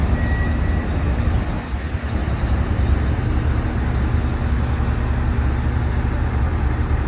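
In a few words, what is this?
crane engine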